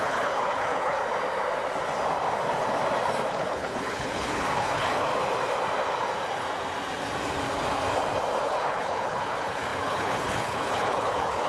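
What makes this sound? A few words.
freight train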